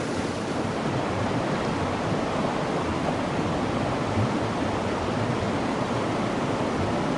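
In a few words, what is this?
rapids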